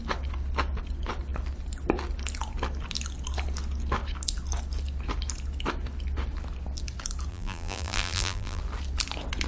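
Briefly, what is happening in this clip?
Close-up eating of a crisp, custard-filled crocanche (craquelin-topped cream puff): bites and open chewing with many small crackling crunches of the crusty shell, over a low steady hum.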